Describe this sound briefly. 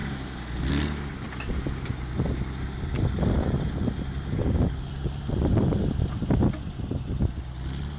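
Home-built tractor's Volvo six-cylinder engine running under load as it pulls a loaded firewood trailer, with repeated clunks and knocks as the trailer bumps over rough ground.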